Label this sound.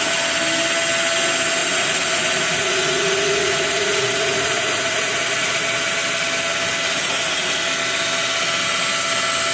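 CNC machine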